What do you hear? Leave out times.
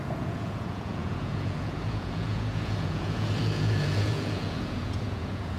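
Airbus A320neo's CFM LEAP-1A turbofan engines climbing overhead at a distance.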